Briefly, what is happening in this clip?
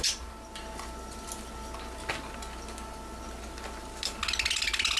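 Pet budgies chirping in a cage.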